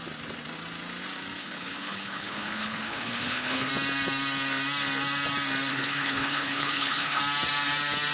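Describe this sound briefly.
Small model-airplane engine running up.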